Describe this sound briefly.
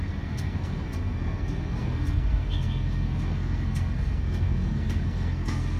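Inside the cabin of an Isuzu Panther 2.3 driving on a wet road in rain: a steady low drone of engine and tyre noise, with scattered faint ticks of rain on the body.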